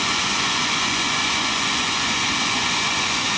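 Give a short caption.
English Electric Lightning's twin Rolls-Royce Avon turbojets running at low taxi power: a steady high whine over a rushing roar.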